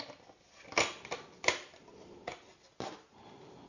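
A few faint, separate plastic clicks and taps as 3D-printed car body panels are handled and fitted together.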